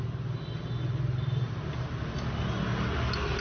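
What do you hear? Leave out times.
Scattered sharp metallic clicks and clinks of a polished chrome Zippo lighter being handled, its lid closing and hinge clicking. Under them runs a steady rumble of road traffic.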